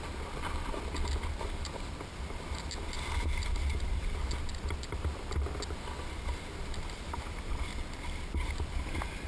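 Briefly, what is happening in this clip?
Snowboard sliding and scraping over snow, with scattered sharp knocks.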